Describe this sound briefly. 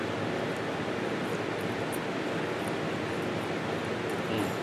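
Steady background noise, an even hiss at a moderate level.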